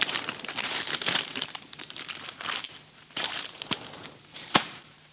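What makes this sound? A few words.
plastic bag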